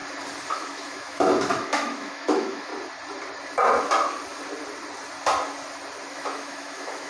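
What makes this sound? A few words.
clinking cookware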